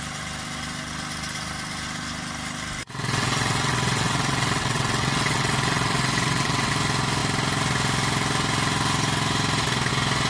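Small motor-driven water pump running steadily, pumping water out of a flooded wreck, with an even low pulse under its running; it becomes clearly louder after a brief dip about two and a half seconds in.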